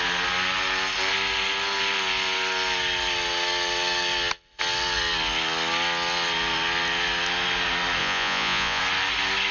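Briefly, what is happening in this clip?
Speedway bike's 500cc single-cylinder methanol engine running hard on the throttle, its note rising and falling repeatedly through the straights and bends.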